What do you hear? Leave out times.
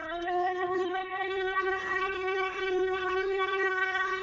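Civil-defense-style siren sounding an emergency alarm.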